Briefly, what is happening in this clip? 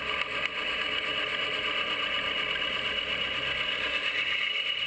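Benchtop milling machine running.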